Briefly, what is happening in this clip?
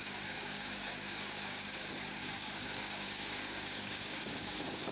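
Tractor-powered Shree Ganesh multi-crop thresher running steadily while threshing groundnut plants fed into it: a constant mechanical hum with a high hiss over it.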